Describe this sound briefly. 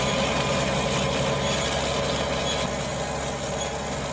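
New Holland T7.185 tractor engine running steadily under load while pulling a Kverneland five-furrow reversible plough.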